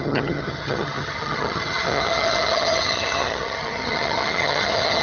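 Royal Mail Class 325 electric multiple unit running past: a steady rumble of wheels on the rails that swells sharply at the start, with a thin, steady high-pitched whine held over it.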